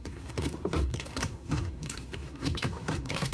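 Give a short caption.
Hands squishing and kneading slime: wet squelching with quick crackling pops of trapped air.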